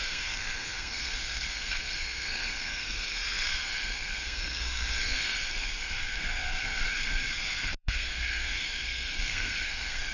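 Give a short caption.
Electric sheep-shearing handpiece, fitted with a 588 comb and 2–3 mm cutter, running steadily with a high, even whine as it cuts through a ewe's fleece.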